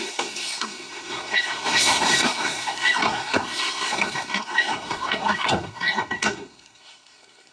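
Wooden spoon stirring sliced mushrooms in a simmering white-wine sauce in a stainless steel frying pan, scraping and clicking against the pan over a sizzle as the wine's alcohol cooks off. About two-thirds of the way through, the sound cuts off suddenly to near silence.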